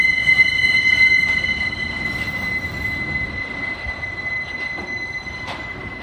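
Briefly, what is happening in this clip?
R143 subway train on a steel elevated structure: a low rumble grows as it approaches.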